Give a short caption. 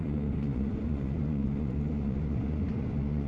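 Cabin noise in an Airbus A319 airliner during descent, heard from a window seat beside the wing: steady engine and airflow rumble with a low hum, unchanging throughout.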